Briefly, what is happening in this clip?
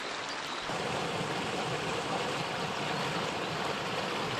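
Shallow, rocky mountain river rushing over stones.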